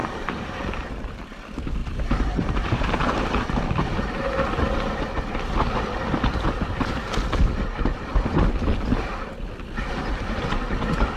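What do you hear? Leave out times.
Mountain bike riding fast down a rough trail: tyre noise over dirt and rocks with constant rattling and knocks from the bike over bumps, and wind rumbling on the microphone.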